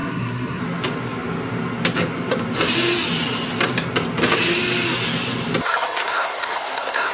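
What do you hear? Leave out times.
Cordless electric screwdriver whirring in three short bursts as it backs out the screws of a freezer door's gasket retaining strip.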